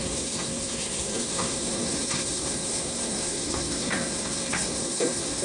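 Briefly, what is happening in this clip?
Diced guanciale frying in a little olive oil in a stainless steel pan, with a steady sizzle while it is stirred with a wooden spoon, and scattered light knocks of the spoon against the pan.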